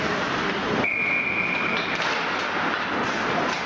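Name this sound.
whistle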